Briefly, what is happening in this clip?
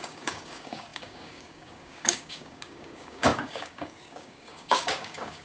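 Irregular light clicks and clacks of plastic baby-gym toys being grabbed and knocked together.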